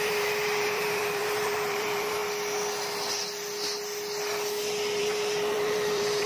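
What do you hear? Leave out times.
Euroclean WDX2 wet-and-dry vacuum cleaner running steadily, a high motor whine over a rushing hiss of suction, as it sucks stuck dust out of a sliding window track.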